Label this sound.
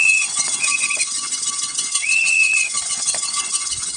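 whistle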